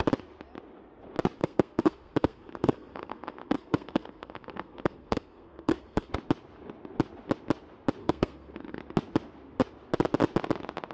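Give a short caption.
Aerial fireworks shells bursting.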